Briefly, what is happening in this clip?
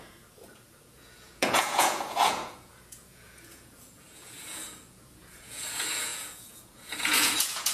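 Metal clanking and scraping as parts are worked and slid off a garage door's steel torsion shaft.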